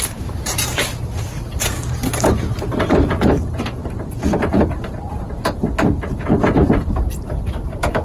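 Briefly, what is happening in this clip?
Scattered clicks and knocks of hands and a tool working a Toyota Tundra's plastic headlight assembly loose from its mounts.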